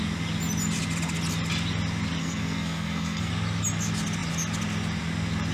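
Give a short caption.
Low buzzing hum of ruby-throated hummingbirds' wings as they hover, swelling and fading, with scattered high chip notes.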